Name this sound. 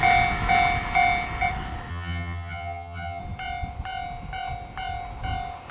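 level crossing bell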